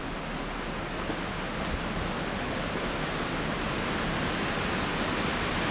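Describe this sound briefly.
Steady rushing wind noise on the microphone, an even hiss with no distinct events, slowly getting a little louder.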